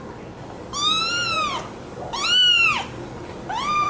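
American Curl kitten meowing: a brief call at the start, then three longer high-pitched meows, each rising and then falling in pitch. The middle one is the loudest.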